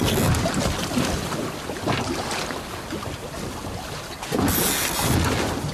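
Wind buffeting the microphone over sea water washing around a small fishing boat, with a louder rush of noise about five seconds in.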